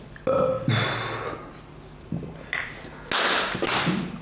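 A person gulping down a glass of drink in slow, strained swallows. About five sharp clicks, most followed by a noisy breath out.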